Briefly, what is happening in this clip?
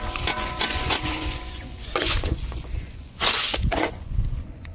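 Metal cooking utensils clanking.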